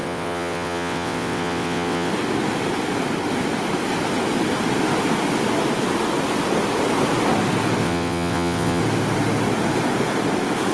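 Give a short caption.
Steady rush of sea surf, small waves breaking and washing onto the beach.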